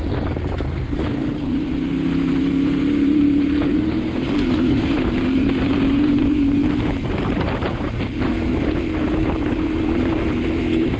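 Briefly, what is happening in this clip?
Yamaha Ténéré 700's parallel-twin engine running on an off-road ride.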